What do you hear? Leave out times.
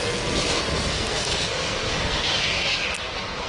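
Jet airliners' engines running as the planes pass low overhead on final approach to land, among them a Boeing 787 and an Airbus A320. A steady whooshing roar whose tone sweeps up and down as each plane passes, broken by two abrupt cuts.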